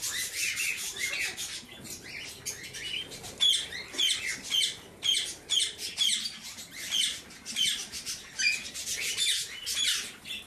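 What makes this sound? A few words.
parakeet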